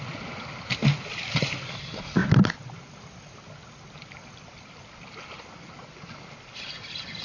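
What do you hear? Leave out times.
Sea water trickling and lapping against shoreline rocks.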